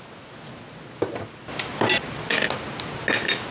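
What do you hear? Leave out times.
Sharp clicks and snips of hard plastic model-kit parts.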